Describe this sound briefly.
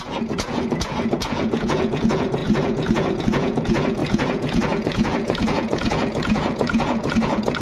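Old Ruston Hornsby stationary diesel engine running steadily.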